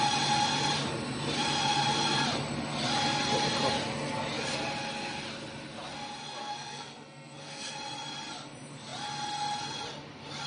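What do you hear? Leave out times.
Automatic glue spray line for foam panels running.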